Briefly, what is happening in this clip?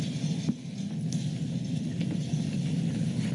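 Steady low hum of a meeting room picked up by open microphones, with a handful of short clicks and knocks from papers and objects being handled on the table while handouts are read.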